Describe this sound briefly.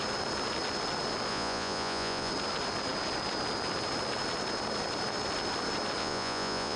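Onboard sound of an FPV model aircraft in flight: a steady rush of wind and propeller noise with a thin, high motor whine holding nearly the same pitch.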